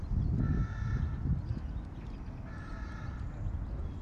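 Two drawn-out bird calls, each about half a second long and two seconds apart, over a steady low rumble.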